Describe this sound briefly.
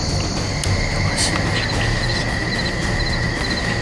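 Night insects calling steadily in a chorus of several high, unbroken pitches.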